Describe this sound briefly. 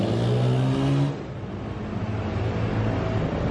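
City street traffic. A motor vehicle accelerates close by.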